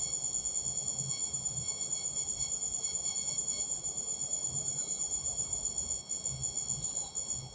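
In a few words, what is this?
tone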